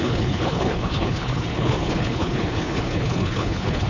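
Steady low rumble of a car driving on a wet highway, heard from inside the cabin, with rain hitting the windshield and a few faint ticks.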